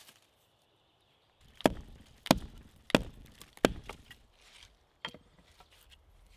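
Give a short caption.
Axe chopping through a branch laid on a log.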